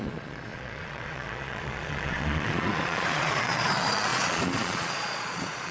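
Jet airliner engines passing: a steady roar that swells to a peak about three and a half seconds in and then fades, with a high whine falling in pitch around the loudest moment.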